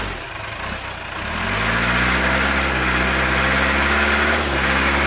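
Deep engine-like running sound of a toy RC excavator, rising in pitch about a second in and then holding steady.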